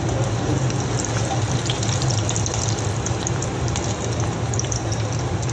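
Hot oil sizzling and crackling around tuna cutlets deep-frying in a wok, with scattered small pops and one sharper pop about two and a half seconds in, over a steady low hum.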